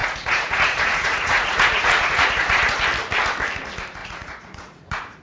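Audience applauding: clapping starts just after the start, holds for about three seconds, then thins out and fades over the next two. One single sharp sound follows near the end.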